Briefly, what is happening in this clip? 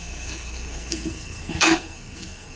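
Metal spoon scraping and knocking against the inside of an earthenware clay pot while stirring chopped beans and carrots.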